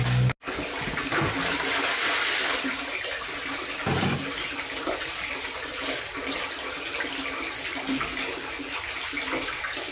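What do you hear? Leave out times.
Bath water running and splashing while a child is washed.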